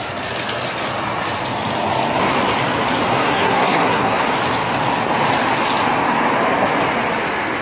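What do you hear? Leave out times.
Road traffic noise from a vehicle passing on the road below.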